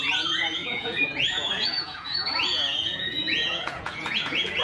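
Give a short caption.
White-rumped shama (murai batu) singing a fast, unbroken stream of quick up-slurred whistles and chirps, with voices murmuring behind.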